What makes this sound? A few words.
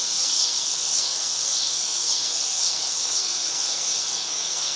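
insects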